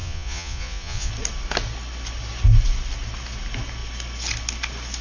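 Upper Deck Black Diamond hockey cards being handled and slid against each other, giving faint rustling and light clicks, with a low thump a little under three seconds in. A steady low hum runs underneath.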